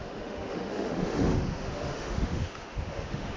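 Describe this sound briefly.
Small waves splashing against shoreline rocks, with wind buffeting the microphone in gusty low rumbles.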